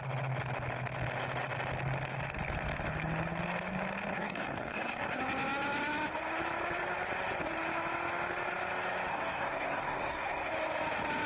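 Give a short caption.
Suzuki GSX-R750 inline-four engine at speed, with steady wind rush.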